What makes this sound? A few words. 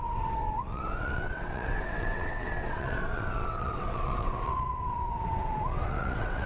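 siren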